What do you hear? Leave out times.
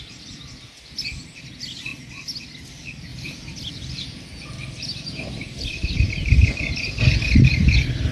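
Small birds chirping over a faint rural background.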